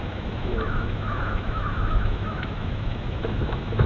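A bird calling faintly for about two seconds, starting about a second in, over a low steady rumble.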